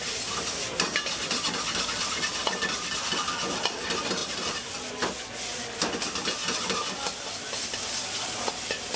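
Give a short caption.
Egg fried rice sizzling in a hot wok, with a metal wok ladle scraping and clacking against the pan again and again as the rice is stir-fried and tossed.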